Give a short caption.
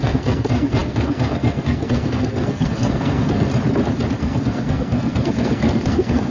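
Jaw crusher running under load, its corrugated jaw plates working steadily on a chamber full of stone with a rapid, even, heavy pulsing and rock grinding between the plates.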